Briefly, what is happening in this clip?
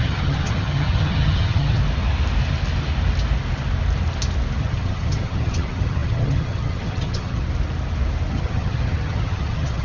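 Heavy rain falling steadily on wet pavement, with a constant low rumble underneath and scattered sharp drop clicks.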